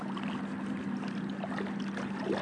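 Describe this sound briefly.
Steady outdoor river ambience: a constant hiss of water and wind under an unbroken low hum, with a few faint clicks scattered through it.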